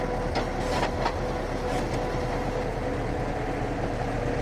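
Diesel engine of a cyklop-type hydraulic crane loader running steadily under work, with a steady whine over it while the hydraulic grab arm swings, and a few light knocks in the first second or so.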